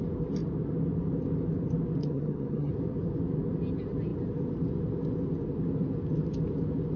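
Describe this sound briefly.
Jet airliner cabin noise at cruise: a steady low rumble of engines and airflow with a constant hum, heard from inside the cabin by the window.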